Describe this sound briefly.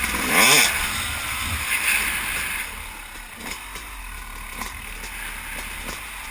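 Yamaha YZ250 two-stroke dirt bike running on a trail, heard from a camera on the bike.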